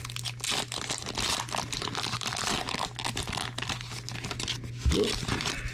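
A Panini Prizm trading card pack's foil wrapper being torn open and crinkled as the cards are pulled out: a dense run of short crackling rustles that thins out near the end.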